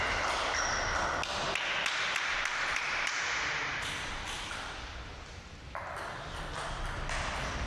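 A table tennis ball clicking back and forth off the bats and the table in a rally, a series of sharp ticks in a sports hall.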